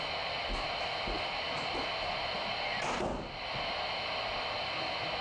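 Voyage CB radio receiver on AM channel 22 (27.225 MHz) hissing with steady open-channel static, with a short burst of noise that sweeps down in pitch about three seconds in.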